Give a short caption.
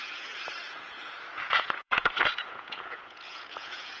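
Small ultralight spinning reel being cranked, giving a steady whir as line is wound in.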